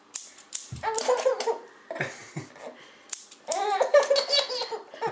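A baby giggling in two short bouts of laughter, with a few sharp clicks in between.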